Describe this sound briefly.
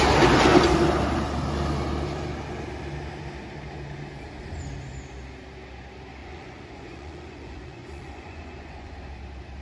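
A road vehicle's engine running.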